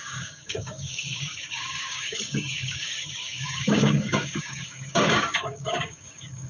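Kitchen tap running water into the sink as something is rinsed under it, with two louder knocks about three and a half and five seconds in.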